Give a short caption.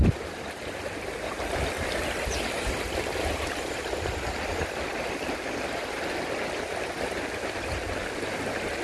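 Clear mountain river flowing over boulders and a shallow stony bed: a steady rush of water.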